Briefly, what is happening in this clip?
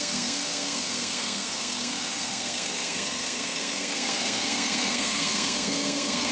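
Steady, loud rushing noise from a pelletizing line's pellet-conveying system: a blower fan pushes air and plastic pellets through stainless steel pipes into a funnel hopper, with a faint machine hum underneath.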